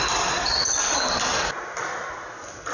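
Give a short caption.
Table tennis doubles rally: the celluloid-type ball clicks in quick succession off the rackets and the table.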